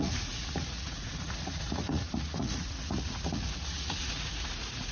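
Small dried anchovies sizzling in a hot pan as they are stir-fried in sauce, with a utensil knocking and scraping against the pan several times, loudest about two seconds in.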